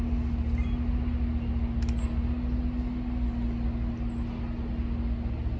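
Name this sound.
diesel locomotive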